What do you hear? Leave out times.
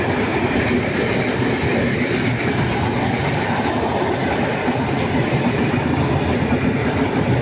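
Intermodal freight train's container and tank-container wagons passing at speed close by, a steady loud rush with wheels clattering over the rail joints.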